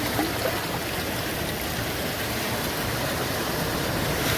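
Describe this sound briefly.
Sea surf washing steadily against shoreline rocks.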